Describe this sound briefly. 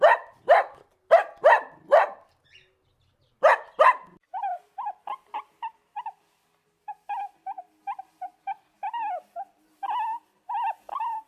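A puppy barking in a quick series of short, sharp yips.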